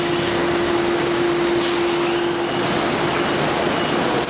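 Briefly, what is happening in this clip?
Packaging-line machinery running.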